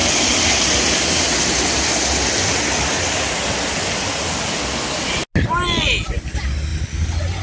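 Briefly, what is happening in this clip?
Creek water rushing over rock rapids in a narrow channel.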